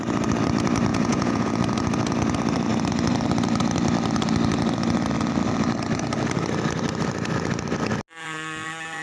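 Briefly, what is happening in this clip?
Large two-stroke Stihl 070 chainsaw running hard.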